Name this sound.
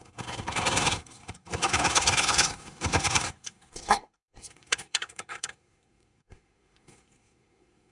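hand saw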